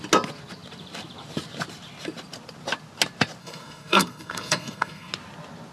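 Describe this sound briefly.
Rear seat-belt buckle mechanism of a Volkswagen Caddy handled by hand: irregular sharp clicks and knocks.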